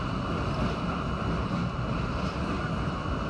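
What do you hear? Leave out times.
NYC subway train of R32 cars running at speed through a tunnel, heard from inside the car: a loud, steady roar of wheels on rail and running gear.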